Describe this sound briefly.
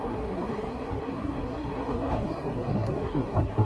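JNR 185 series electric train running, heard through an open window: rushing noise with wheels clattering over rail joints and points.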